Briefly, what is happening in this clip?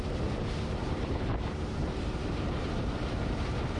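Motorboat engine running steadily at speed, with wind buffeting the microphone.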